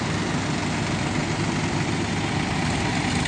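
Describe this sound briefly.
Heavy diesel engines of tractors and a backhoe running steadily.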